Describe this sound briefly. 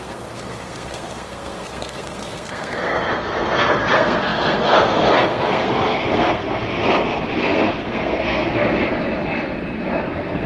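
Jet airliner noise in two parts: a steady, moderate rumble.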